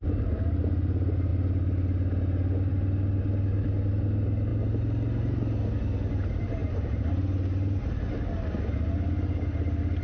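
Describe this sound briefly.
Can-Am Outlander ATV engine running steadily under way on a dirt trail, its pitch swelling and easing a few times with the throttle.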